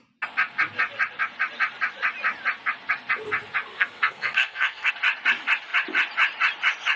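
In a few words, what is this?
laughter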